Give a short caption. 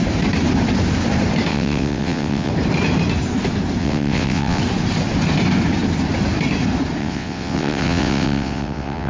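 A CSX GE CW44AC diesel-electric locomotive.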